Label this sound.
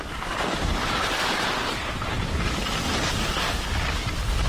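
skis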